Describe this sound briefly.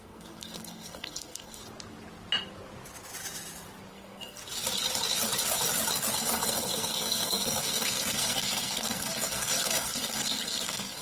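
Wire whisk mixing softened butter and granulated sugar in a glass bowl. A few separate light clicks come first.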